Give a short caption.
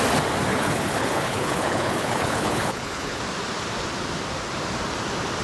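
River rapids rushing: a steady, loud wash of whitewater.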